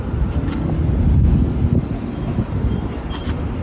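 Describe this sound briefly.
Die-cast toy cars clinking and clattering against each other and a plastic bowl as a hand sifts through them.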